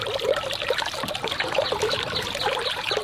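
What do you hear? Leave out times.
Water running from a bamboo spout into a plastic basin.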